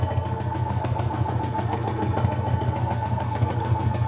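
Brother XR9550 sewing machine running steadily at speed: a constant motor whine with a rapid, even ticking of the needle stitching. The fabric is guided by hand for free-motion quilting on a straight stitch.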